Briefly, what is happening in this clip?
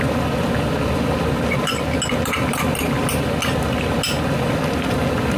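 Cutlassfish and radish braise simmering in an earthenware pot, a steady bubbling hiss.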